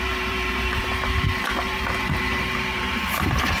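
A 3D printer's stepper motors humming a steady tone that stops near the end. A few sharp clicks of hard 3D-printed plastic parts knocking together as they are handled.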